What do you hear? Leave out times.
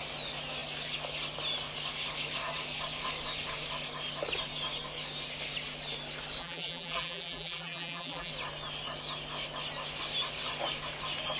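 Dense chorus of many birds chirping and chattering without pause, over a steady low hum.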